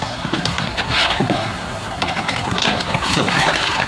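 Low wind rumble on the microphone in a small open boat, with scattered knocks and clicks from handling the rod, line and boat.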